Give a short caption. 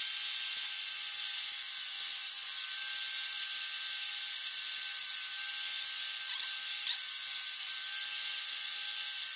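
Table saw running and cutting a wooden board: a loud, steady whine with cutting noise.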